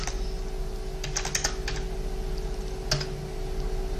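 Scattered keystrokes on a computer keyboard: a tap near the start, a quick run of several about a second in, and one more near the end, over a faint steady hum.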